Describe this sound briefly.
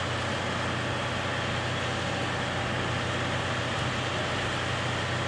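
KiHa 183 series diesel railcars idling at a station platform, a steady low diesel drone.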